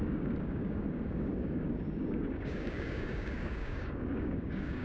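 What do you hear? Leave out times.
Wind buffeting the microphone on a moving vehicle: a loud, steady low rumble.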